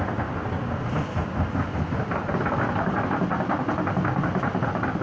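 Quick rattling clatter, about four or five knocks a second, building from about two seconds in, over a steady low hum: the noise of moving with a camera along a tiled supermarket aisle.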